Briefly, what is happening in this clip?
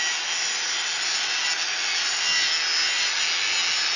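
Angle grinder grinding on a steel pipe bend, a steady hissing, rasping grind that holds unbroken.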